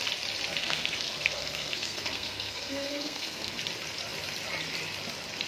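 Freshly added sliced onions and green chillies sizzling in hot oil in an aluminium pot: a steady frying hiss with small crackles and pops all through.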